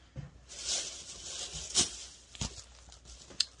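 Rustling and crinkling of plastic shopping bags and packaging as purchases are rummaged through and lifted out, with a couple of light knocks about halfway through.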